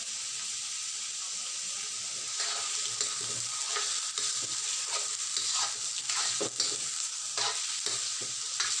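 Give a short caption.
Pork pieces frying in hot oil in a wok with a steady sizzle.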